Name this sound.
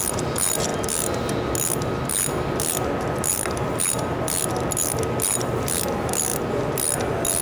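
ratchet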